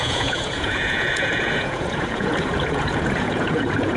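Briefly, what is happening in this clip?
Scuba diver breathing through a regulator underwater.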